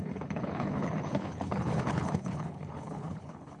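Small plastic wheels of a trolley suitcase rolling over a tarmac road in a continuous rumble with fine rattling, easing off near the end.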